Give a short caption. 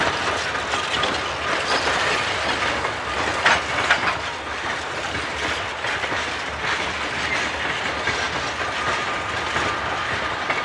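CSX freight train rolling past at close range, diesel locomotives and hopper cars, its steel wheels clacking over the rail joints.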